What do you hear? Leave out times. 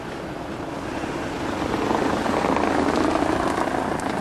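A passing vehicle.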